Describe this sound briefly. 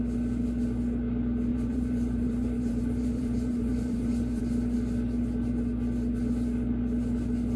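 A steady, unchanging machine hum with a pitched drone and a low rumble beneath it.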